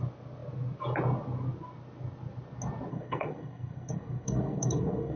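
A handful of faint, scattered computer mouse clicks over quiet room hum.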